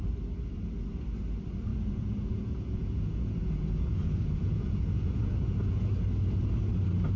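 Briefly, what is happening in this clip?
Cabin noise of a Boeing 737-700 during landing and runway rollout: a loud, steady low roar of its CFM56 engines, airflow and wheels.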